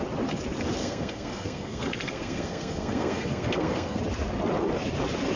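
Wind buffeting the microphone over a steady rush of water along the hull of a Hawk 20 sailing day boat, heeled over and sailing close-hauled through choppy sea.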